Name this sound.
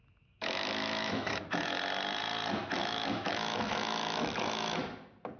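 impact driver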